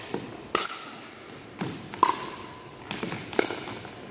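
Pickleball rally: paddles striking the hollow plastic ball with sharp, ringing pocks, about once every second or so, with lighter taps in between, echoing in a large gym.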